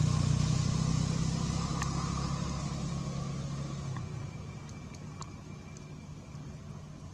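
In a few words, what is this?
vehicle engine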